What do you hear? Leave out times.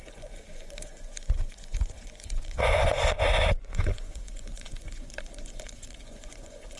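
Muffled underwater water noise picked up by a submerged camera: a steady low wash.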